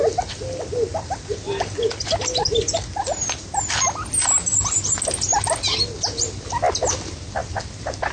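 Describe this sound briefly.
Several francolins pecking at food on a wooden tree stump: a faint, busy patter of light beak taps and scratches.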